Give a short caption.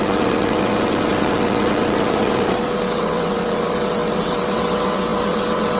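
Titan AirCoat air-assisted airless paint sprayer running with a steady hum.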